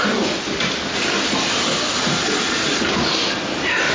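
Water poured from a cup into a hot frying pan of browned duck meat and vegetables, sizzling and hissing with steam. This is the liquid going in to braise the meat. The hiss swells a little over a second in and holds steady until near the end.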